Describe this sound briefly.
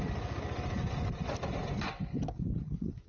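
Adventure motorcycle engine running at low speed.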